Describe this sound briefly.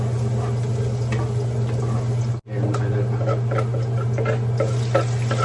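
Garlic sizzling in oil in a nonstick wok while a spatula stirs it, over a steady low hum.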